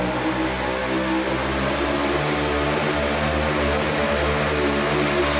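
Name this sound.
pulling truck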